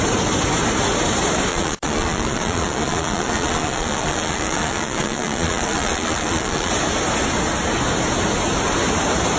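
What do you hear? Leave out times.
Ocean waves.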